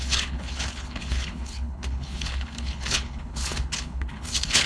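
Bible pages rustling as they are leafed through, a string of short papery rustles and flicks.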